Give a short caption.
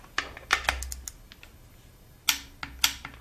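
Ratchet of a torque wrench clicking in short runs, with light metallic taps, as timing-belt idler pulley bolts are tightened to torque.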